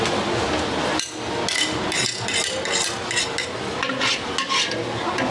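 Pad thai frying in a wok, then from a little over a second in a quick, irregular run of sharp metal clanks and scrapes as a spatula works the noodles against the wok.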